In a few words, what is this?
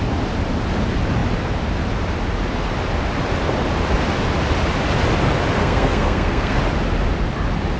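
ocean waves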